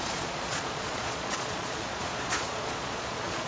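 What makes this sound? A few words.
noise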